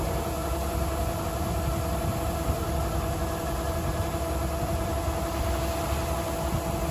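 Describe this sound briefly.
Kubota rice combine harvester running steadily while it unloads threshed paddy through its discharge spout, a constant machine hum with several steady tones.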